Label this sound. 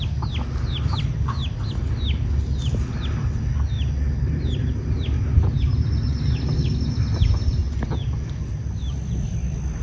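chicken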